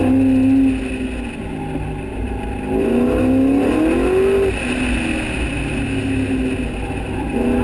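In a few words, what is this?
car engine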